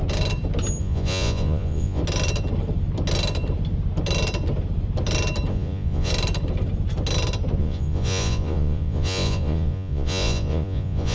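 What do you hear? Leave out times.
Self-unloading forage wagon discharging grass.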